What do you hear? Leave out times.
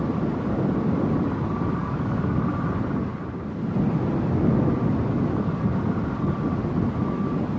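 Komatsu PC78US mini excavator running and digging.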